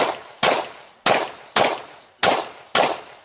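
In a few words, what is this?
pistol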